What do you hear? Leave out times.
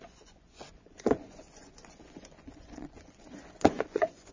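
Cardboard box and paper packaging being handled and opened: scattered taps, scrapes and rustles.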